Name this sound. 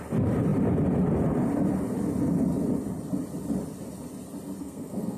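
thunder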